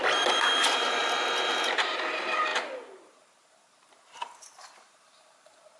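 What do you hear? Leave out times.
Liene Amber M200 dye-sublimation photo printer ejecting a finished 4×6 print: its motor whirs with rapid clicks and rattles.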